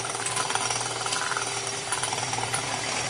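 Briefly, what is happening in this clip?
Electric hand mixer running steadily, its beaters whisking eggs and sugar in a glass bowl until foamy.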